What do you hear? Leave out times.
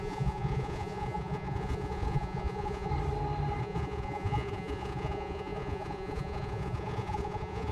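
Dubai Metro train running along its elevated track, heard from inside the carriage.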